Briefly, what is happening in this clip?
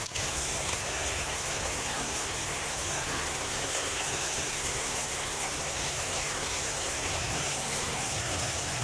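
Shallow mountain river running steadily over a stony bed.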